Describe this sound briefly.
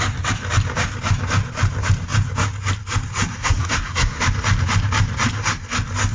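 Zucchini being grated on a coarse grater.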